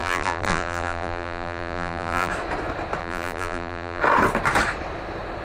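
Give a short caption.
Small scissors snipping paper in short, faint cuts with light paper rustling, trimming small bevels beside the folds.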